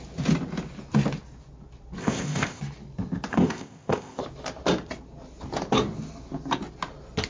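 Clear plastic clip-lid storage box handled and opened: an irregular run of sharp plastic clicks and knocks as the snap latches on the lid are undone and the lid is lifted off.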